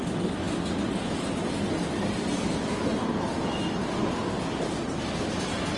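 Freight train of covered hopper cars rolling past at slow speed: a steady noise of steel wheels on rail.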